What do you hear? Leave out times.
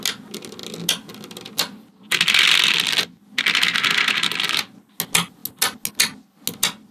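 Small neodymium magnetic balls clicking as strips and sheets of them are snapped onto and pulled off a layered square of balls. The clicks are sharp and irregular, sometimes in quick runs, with short stretches of rattling in between.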